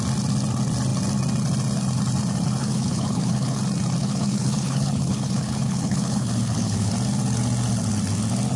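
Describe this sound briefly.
Fuel-injected top alcohol dragster engine idling steadily at high volume.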